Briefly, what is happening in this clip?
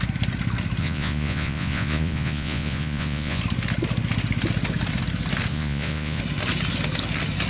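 Steady low engine drone.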